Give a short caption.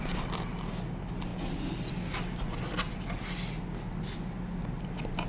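A cardboard amplifier box being opened by hand.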